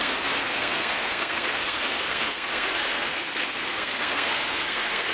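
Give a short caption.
Oxy-acetylene welding torch, its acetylene from a carbide generator, burning with a loud, steady hiss as it melts aluminium into a cracked oil drain bolt hole in a scooter crankcase. The hiss dips briefly a few times.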